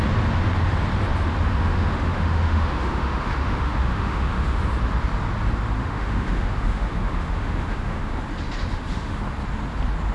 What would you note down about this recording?
"Phase II Sunday Coffee at Valentino park in the time of COVID19" soundwalk, Chapter LXXII of Ascolto il tuo cuore, città. I listen to your heart, city, Sunday May 10th 2020. First Sunday of Phase II, coffee at the Valentino Park kiosk, sixty one (but seventh day of Phase II) of emergency disposition due to the epidemic of COVID19, Start at 2:05 p.m. end at 3:04 p.m. duration of recording 58’55”, The entire path is associated with a synchronized GPS track recorded in the file downloadable here: